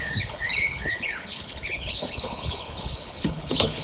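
Small wild songbirds chirping and singing: a busy run of short high notes, with a quick series of falling notes about three and a half seconds in, over a faint low rumble.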